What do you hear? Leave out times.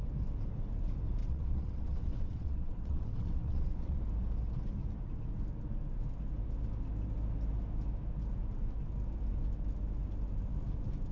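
A car driving along the road, a steady low rumble of tyres and engine.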